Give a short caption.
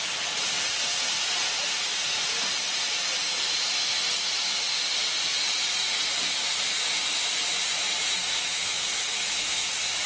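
Steam locomotive letting off steam: a loud, steady hiss that holds unbroken throughout.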